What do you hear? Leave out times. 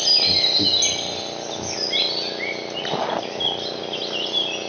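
Several wild birds singing.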